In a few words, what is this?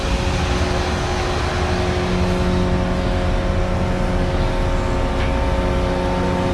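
elevator pump motor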